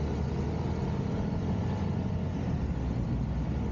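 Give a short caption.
Motor scooter engines running and riding along a road in a group, with road noise.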